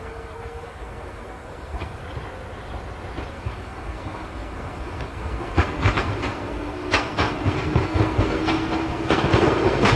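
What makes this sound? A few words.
train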